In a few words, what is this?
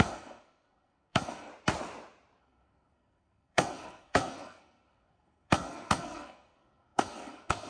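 handgun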